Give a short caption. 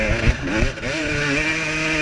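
KTM 300 XC single-cylinder two-stroke dirt bike engine running hard under race load.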